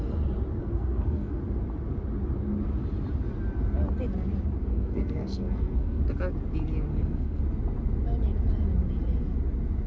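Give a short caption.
Steady low rumble of a car's engine and tyres heard from inside the cabin while driving.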